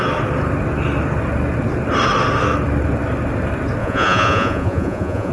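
A man breathing hard from exertion during a static bodyweight hold: three short, forceful exhales about two seconds apart.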